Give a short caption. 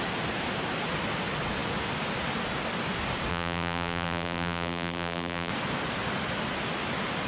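Stone Mountain Falls running full after heavy rain: a steady rush of falling water.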